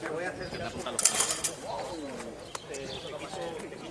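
Several people talking at once without clear words, with a brief hissing scrape just over a second in.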